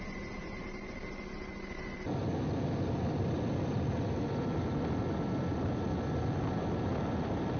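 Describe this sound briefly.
Firefighting helicopter's turbine engine and rotor running, heard from on board as a steady loud rush with a thin high whine.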